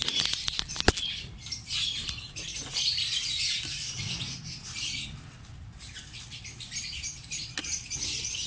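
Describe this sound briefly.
Many small birds chirping and chattering continuously. Scattered clicks and rustles come from mint stems being picked by hand.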